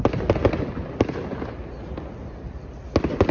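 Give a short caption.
Aerial fireworks shells bursting, a run of sharp bangs and crackles that come in three clusters.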